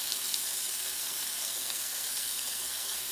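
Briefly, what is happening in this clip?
Steady sizzle of food cooking on an electric soup-and-grill cooker.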